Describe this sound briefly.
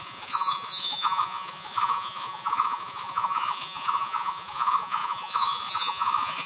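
Insect chorus: a steady high cricket trill over a rapidly pulsing lower chirping.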